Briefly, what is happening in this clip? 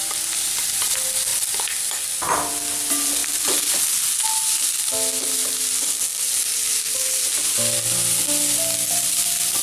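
Chopped red spinach frying in hot oil and spice in a metal kadai, sizzling as it is stirred, with the spatula clicking and scraping against the pan.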